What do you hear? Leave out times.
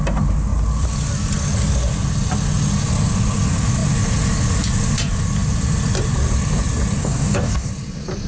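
2004 GMC Savana 3500's 6.0-litre V8 idling steadily with a low rumble.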